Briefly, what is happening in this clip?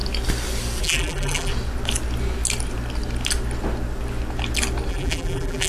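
Close-up chewing of a person eating.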